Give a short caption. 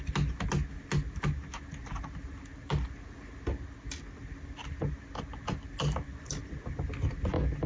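Light, irregular clicks and taps of fingers and a small screwdriver on a Dell Latitude E7450 laptop's keyboard as its screws are being removed.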